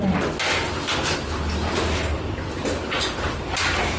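Several short clicks and knocks of things being handled at a desk, the loudest about half a second in, over a low steady hum.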